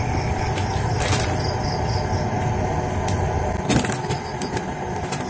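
Crickets chirping in quick pulsed trills over a steady low hum, with a couple of light clicks, one about a second in and a sharper one about three and a half seconds in.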